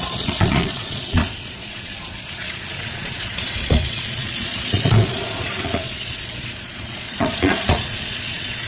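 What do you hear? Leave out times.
Steady hiss of running tap water, with several sharp knocks of the metal mesh grease filter being handled.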